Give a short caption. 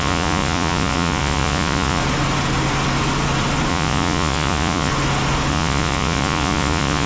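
A helicopter's engine and rotors running steadily, a constant loud noise with a strong low hum underneath that does not change.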